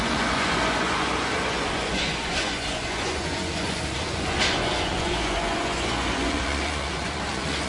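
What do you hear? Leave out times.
Nissan Diesel 220PS turbo diesel truck with trailer running steadily as it drives slowly past, with a few short clicks from the rig.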